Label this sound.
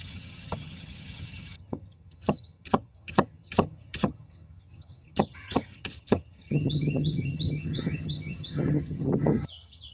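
rooster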